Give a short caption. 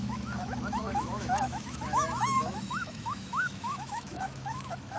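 Two-week-old Siberian husky puppies whimpering.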